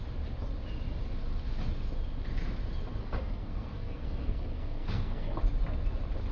U-Bahn, Breslauer Platz, Köln - subway station ambience
station ambience at platform, 3rd level below ground.
(Sony PCM D50, OKM2)